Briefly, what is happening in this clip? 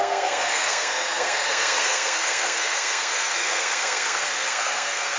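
DeWalt D28730 14-inch abrasive chop saw.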